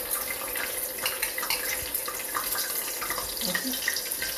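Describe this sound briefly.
Beaten eggs sizzling and crackling in hot fat in a stainless steel pan, a steady hiss dotted with small pops.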